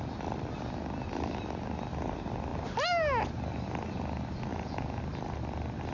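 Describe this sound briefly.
A kitten purring steadily.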